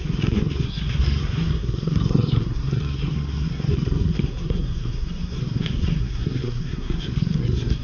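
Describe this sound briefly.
Orange-and-white cat purring steadily while being stroked under the chin, a continuous low pulsing rumble.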